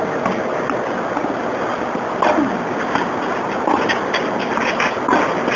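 Tennis rally: four sharp pops of a tennis ball struck by rackets, roughly a second and a half apart, with fainter clicks in between.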